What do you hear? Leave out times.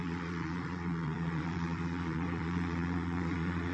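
Diesel engine of a Shantui SD16 crawler bulldozer running steadily under load as it pushes a pile of soil, growing louder as it comes closer.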